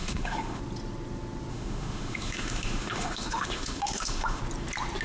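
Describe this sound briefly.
Liquid sulfur solution dripping and splashing lightly as a pitcher is dipped into a plastic drum and lifted out full.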